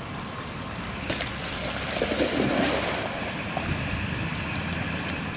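Golden retriever splashing into lake water and swimming out to a floating toy, with the loudest splashing about one to two seconds in. Steady wind noise on the microphone throughout.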